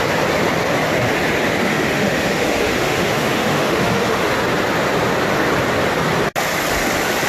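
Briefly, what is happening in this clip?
Stream water rushing steadily.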